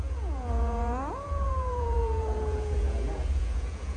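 Small white dog giving drawn-out, howl-like whines with sliding pitch: a quick dip and rise, then one long tone falling slowly and fading out a little past three seconds in. A steady low hum runs underneath.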